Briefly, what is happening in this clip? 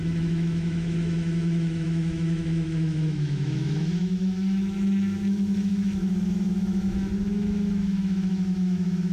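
GoPro Karma quadcopter's motors and propellers humming steadily in flight.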